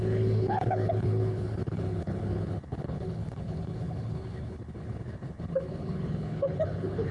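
Small 1982 Honda motorcycle engine running steadily as the bike rides away, its hum fading over several seconds. Short bursts of voices or laughter come about half a second in and near the end.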